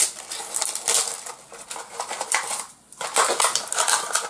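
Small cardboard-and-plastic trading-figure pack being opened by hand: irregular sharp clicks and crinkling, with a brief pause about three seconds in.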